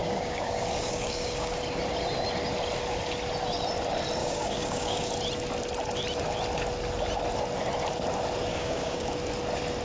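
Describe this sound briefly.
Bush ambience at a waterhole.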